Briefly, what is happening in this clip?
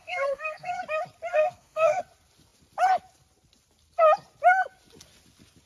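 A pack of beagles baying on a rabbit's trail.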